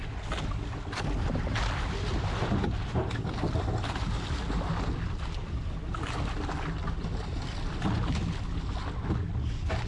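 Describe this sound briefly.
Small fishing boat's motor running steadily on the open sea, with wind rumbling and buffeting on the microphone.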